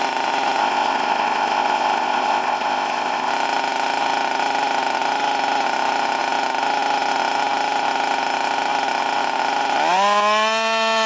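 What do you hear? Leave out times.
TES-1200 hexacopter's air-cooled EFI petrol engine generator running together with its six rotors, a steady engine drone with a strong pitch.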